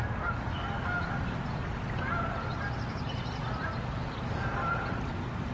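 Canada geese giving repeated short honking calls over the steady low rush of fast-moving river water.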